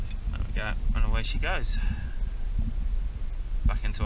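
A man's voice saying a few indistinct words about a second in, over a steady low rumble.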